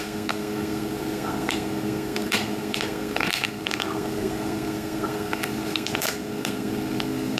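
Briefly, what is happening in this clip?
Clear plastic cellophane sleeve around a roll of washi tape crinkling as it is handled.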